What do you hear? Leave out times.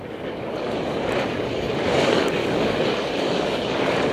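Wind rushing over a goggle-mounted camera's microphone, mixed with skis running through deep fresh powder, as a skier sets off and picks up speed.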